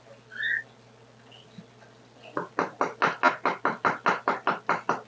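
Fast, even tapping on a wooden stingless-bee hive box, about six knocks a second, starting about halfway through. The box is being knocked to agitate the mandaçaia colony so that its foragers come out.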